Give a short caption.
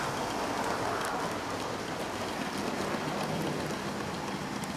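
Model trains running on the layout's track, an even whirring and rumbling of motors and wheels on rail.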